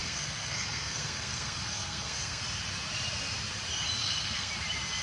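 Outdoor woodland ambience: a steady low rumble with faint, thin high-pitched calls coming and going above it.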